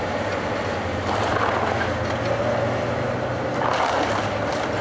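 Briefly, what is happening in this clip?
Komatsu hydraulic excavator running steadily while demolishing a wooden house.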